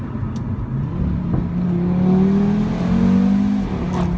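2015 Audi RS3's turbocharged 2.5-litre five-cylinder engine accelerating, heard from inside the cabin: its pitch rises about a second in, climbs slowly, and drops back near the end.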